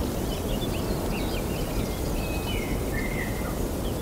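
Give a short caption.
Outdoor ambience.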